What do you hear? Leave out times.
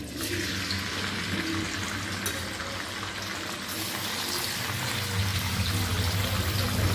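Paneer cubes sizzling as they fry in hot oil in a kadhai, more cubes going in while the oil hisses steadily.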